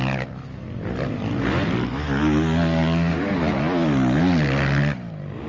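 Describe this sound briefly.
Motocross race bikes' engines revving hard and easing off as they take a jump, the pitch rising and falling several times.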